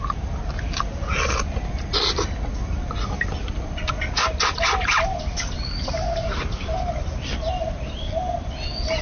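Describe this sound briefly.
People eating rice and fish by hand: scattered wet clicks, lip smacks and a short slurp as fish is sucked and chewed, with the louder smacks in clusters. Birds call faintly in the background.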